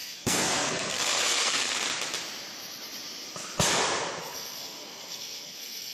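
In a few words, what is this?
fireworks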